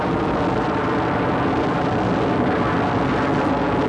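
Space shuttle rocket engines firing: a loud, steady, rumbling noise that swells slightly in the first moment and then holds level.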